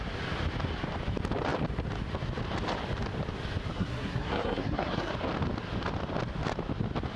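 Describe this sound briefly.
Strong wind buffeting the microphone, over the steady low run of a China Southern Airbus A330's jet engines as it taxis on the runway.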